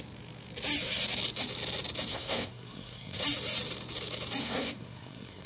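Hobby servo driving a hand cutout into and out of a pin art display: four bursts of servo whirring mixed with the rasp of the pins sliding through their frame, the longest lasting nearly two seconds.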